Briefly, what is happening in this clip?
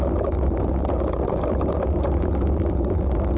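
Bicycle rolling over a gravel dirt road: steady tyre rumble with small rattling ticks, under heavy wind buffeting on the bike-mounted camera's microphone.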